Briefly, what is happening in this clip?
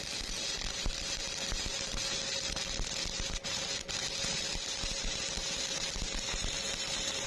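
Stick (arc) welding electrode on a steel pipe joint: a steady hum.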